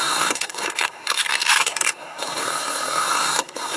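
Sewing machine running steadily as it top stitches along a zipper seam. From about half a second to two seconds in there is a stretch of sharp clicks, and the run dips briefly near the end.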